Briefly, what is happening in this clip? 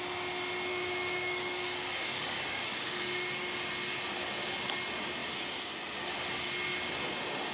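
National Capsule bagless footstool vacuum cleaner running steadily, a constant motor whine over its suction rush, while its floor nozzle is pushed back and forth over carpet.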